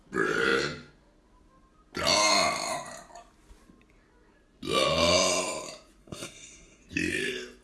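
A person belching loudly, four burps in a row with short pauses between, the second and third the longest.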